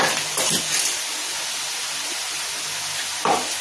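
A few light clicks and taps from small craft materials being handled on a plastic cutting mat: a cluster in the first second, then faint room tone, then two more clicks near the end.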